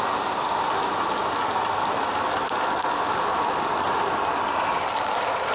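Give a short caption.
G-scale model coal train, an Aristocraft 2-8-8-2 Mallet and loaded hopper cars, rolling past on garden track.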